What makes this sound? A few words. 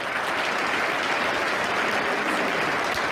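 applause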